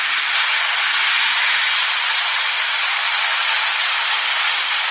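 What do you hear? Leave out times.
Airbus H225M helicopter's twin turboshaft engines whining over a loud, steady rush of rotor and exhaust noise as it lifts off the deck.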